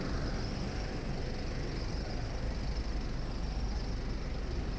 Estacion El Palomar, Provincia de Buenos Aires, Argentina - COVID announcement at the train station
Walking out of the train station, an almost desert street and a car passes by blasting a government annoucement of COVID lockdown.